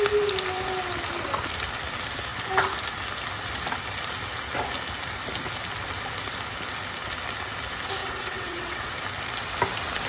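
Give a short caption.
Onions and tomato frying in oil in a stainless steel pan, a steady sizzle, stirred with a wooden spatula that now and then clicks against the pan.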